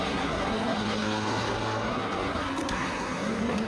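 Rushing wind and tyre noise from a bicycle ridden along an asphalt road, picked up by a bike-mounted action camera, under a low steady hum that drops in pitch about two and a half seconds in. A few sharp clicks come near the end.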